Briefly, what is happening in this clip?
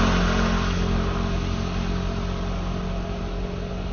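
A motor vehicle engine running with a steady low hum.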